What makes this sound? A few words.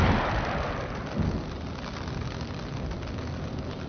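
gunshot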